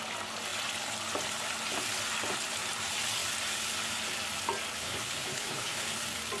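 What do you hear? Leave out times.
Onion-tomato masala with dried red chillies frying in oil in a pan, stirred with a spatula, with a steady sizzle.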